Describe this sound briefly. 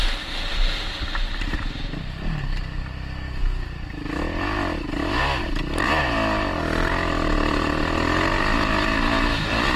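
Motocross bike engine heard close from on board while riding, its revs rising and dropping back again and again as the throttle is opened and closed over rough ground.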